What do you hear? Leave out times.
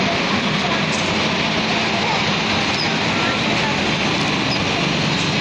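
Steady running noise of an open-top double-decker tour bus on the move, heard from its upper deck: engine and tyre rumble mixed with the surrounding street traffic.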